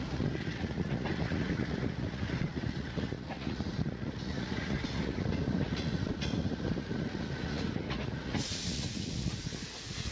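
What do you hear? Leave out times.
Diesel-hauled passenger train running at speed, heard from the open door of the coach behind the locomotive: steady running noise with wheels clattering over the rail joints.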